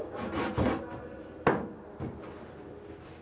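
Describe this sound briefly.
Pine wall boards knocking and scraping together as a board is pushed into place by hand: a string of sharp wooden knocks with rubbing between them.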